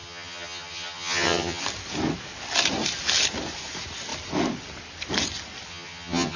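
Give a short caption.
Giant panda eating bamboo: sharp cracks and splintering as it bites and strips the stalks and shoots, over steady rhythmic crunching and chewing.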